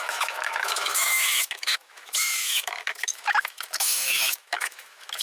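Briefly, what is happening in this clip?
Cordless drill driving 30 × 4 mm screws into MDF panels, running in several short bursts with brief pauses between them.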